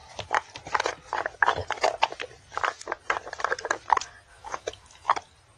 Speech > Solo speech
recorded at mobile phone